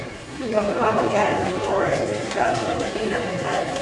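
Speech only: a person speaking.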